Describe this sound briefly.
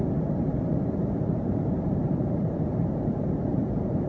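Steady, unchanging drone of an airliner cabin at cruise: jet engine and airflow noise heard from inside at a window seat.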